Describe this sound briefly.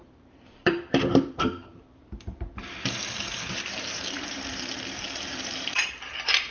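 Cast-iron stove grates clank as they are lifted off a gas range.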